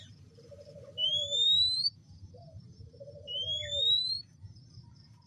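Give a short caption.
Male Oriental magpie-robin (kacer) calling.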